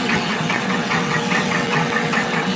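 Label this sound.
RC boat motor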